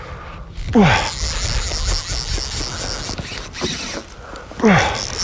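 Fly reel's click drag ratcheting as a hooked northern pike pulls line off it, with two short falling exclamations from the angler, about half a second in and near the end.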